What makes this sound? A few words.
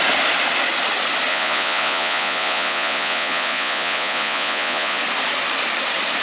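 waterfall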